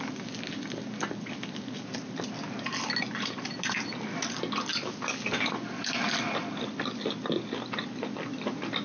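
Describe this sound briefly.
Close-miked chewing of crunchy Flamin' Hot Cheeto-crusted fried shrimp and chicken, with scattered sharp crunches and mouth clicks.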